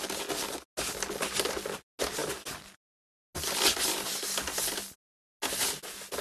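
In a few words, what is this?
screen wiping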